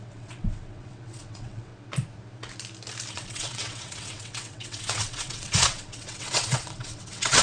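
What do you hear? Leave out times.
Silver foil trading-card pack wrapper crinkling and tearing as it is opened, in a run of crackly bursts.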